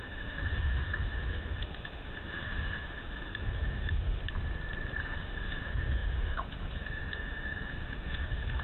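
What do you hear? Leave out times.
Muffled underwater sound picked up by a snorkeler's camera in its waterproof housing.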